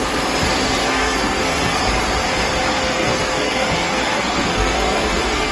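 Robot vacuum cleaners running together, a steady whirring drone of their suction fans and brushes.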